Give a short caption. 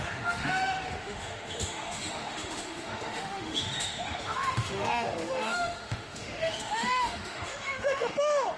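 A basketball bouncing on a hardwood court during a game, with a steady mix of spectators' and players' voices.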